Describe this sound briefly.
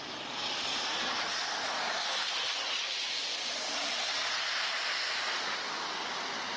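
Traffic passing on a wet street.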